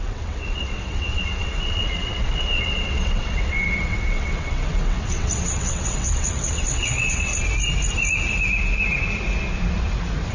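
Outdoor bird and insect calls: thin whistled bird notes in the first few seconds, then a high, rapidly pulsing chirp, about four or five a second, from about halfway in, with a wavering whistle over it, all above a steady low rumble.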